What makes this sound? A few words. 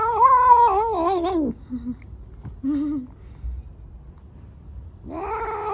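cat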